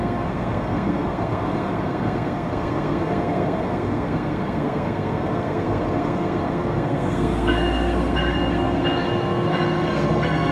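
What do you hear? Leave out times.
Stadler GTW diesel multiple unit pulling out and moving away, its diesel engines running steadily.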